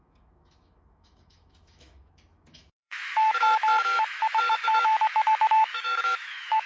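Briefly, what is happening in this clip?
Dial-up modem handshake sound.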